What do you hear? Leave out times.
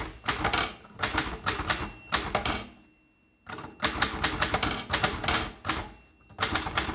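Zeta manual typewriter, made by Zbrojovka Brno, being typed on.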